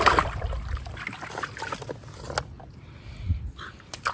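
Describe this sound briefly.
Dogs splashing and sloshing water in a plastic kiddie pool and a stock tank as they dunk their heads for floating tennis balls, in irregular bursts.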